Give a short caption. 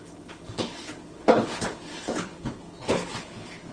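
Irregular knocks and clatter as a container and cloth bag are shaken and tapped out over a plastic colander in a stainless steel sink, emptying the last of the whitebait.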